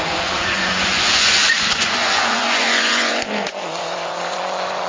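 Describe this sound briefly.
Lancia Delta Integrale rally car's turbocharged four-cylinder engine at full throttle on a hillclimb.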